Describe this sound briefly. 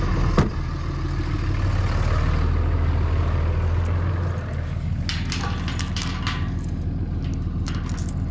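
A vehicle engine idles steadily.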